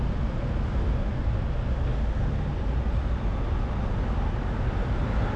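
Steady rumble of wind on the microphone mixed with road traffic, heard from a moving bicycle.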